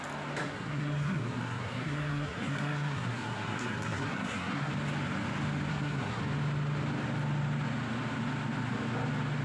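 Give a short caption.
A steady low mechanical hum that swells and eases a little, with a few faint light taps.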